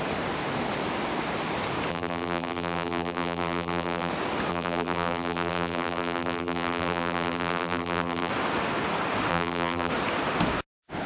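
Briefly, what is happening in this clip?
Steady rush of river water flowing over shallow gravel rapids.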